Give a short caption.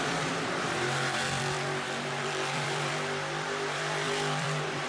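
Bigfoot monster truck's engine revving hard as it spins donuts.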